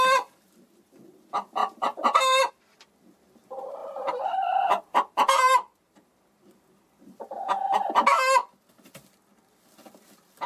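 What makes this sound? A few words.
chicken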